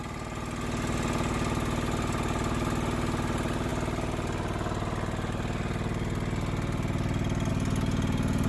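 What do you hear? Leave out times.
A John Deere 425 lawn tractor's 20 hp liquid-cooled OHV V-twin engine running steadily.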